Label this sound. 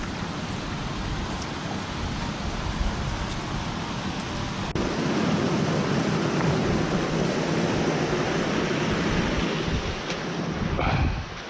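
weir water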